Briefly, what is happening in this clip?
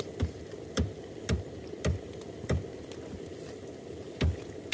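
Wood cooking fire crackling over a steady low rumble.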